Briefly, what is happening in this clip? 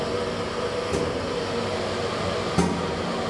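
2012 SMW traction elevator heard from inside the car during a ride: a steady hum from the car's fan and drive.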